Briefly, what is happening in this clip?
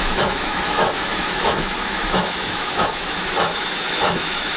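Steam locomotive, the GWR 9400-class pannier tank 9466, working steam past at close range: a steady, even beat of exhaust chuffs over the hiss of steam.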